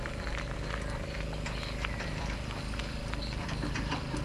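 Ride noise from a bicycle: a steady low rumble under a constant hum, with many quick irregular clicks and rattles.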